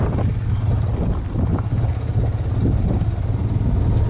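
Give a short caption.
Motorcycle riding over a rough dirt track, its engine and road noise heard through heavy wind rumble on the microphone.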